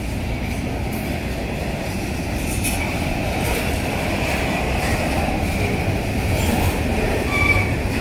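Double-stack intermodal container train rolling past: a steady rumble of the container well cars' wheels on the rails, with a brief faint high squeal about seven and a half seconds in.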